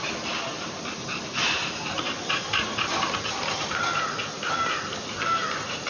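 A dog panting, with a few short high-pitched calls in the last two seconds.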